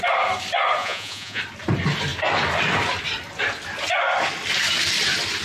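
Water poured from a plastic pitcher splashes over a wet dog during its bath. A dog barks in short bursts several times over the splashing.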